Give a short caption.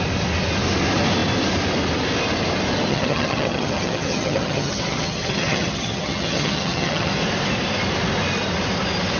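Double-stack intermodal freight train's container well cars rolling past: a steady, loud rumble of steel wheels on rail, with clacking and a thin, high wheel squeal wavering over it.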